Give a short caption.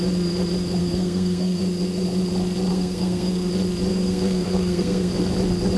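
Tricopter's brushless motors and propellers running steadily in flight, a constant whine heard close up from the aircraft's own camera.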